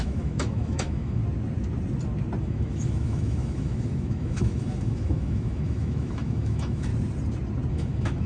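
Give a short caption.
Steady low rumble of an Airbus A330 cabin in flight during the descent, heard from a passenger seat.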